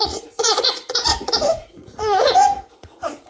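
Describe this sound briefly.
Baby laughing in a run of short bursts, over and over, with brief pauses between them.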